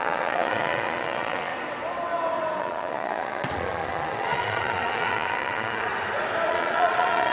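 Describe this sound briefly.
Basketball game sounds in an indoor hall: the ball bouncing on the hardwood court and voices calling out, echoing in the large space.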